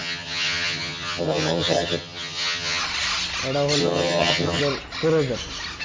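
A crowd of young monk parakeets (Quaker parrots) squawking all together, a continuous dense chorus of harsh high calls.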